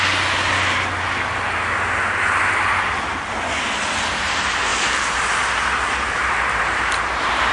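Steady rumble of a double-deck TER electric train approaching along the track from a distance, with a low hum that fades about halfway through.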